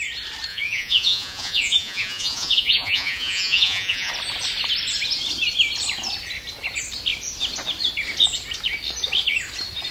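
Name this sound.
songbirds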